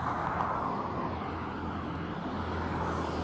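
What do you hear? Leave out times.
Busy road traffic: a steady wash of engine and tyre noise that swells and fades as vehicles pass.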